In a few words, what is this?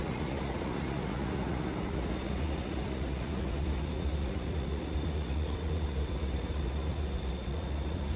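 metro train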